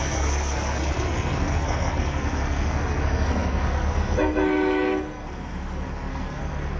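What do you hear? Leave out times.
Semi-truck diesel engines running as the rigs roll slowly past.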